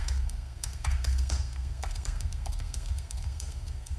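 Typing on a computer keyboard: a quick, irregular run of key clicks, over a low steady hum.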